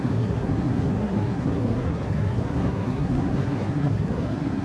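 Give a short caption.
Motor yachts running through a rough inlet: a low engine drone and the rushing hiss of hull wash and waves under wind noise on the microphone.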